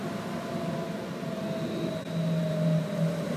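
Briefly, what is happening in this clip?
BKM 321 trolleybus under way, heard from inside.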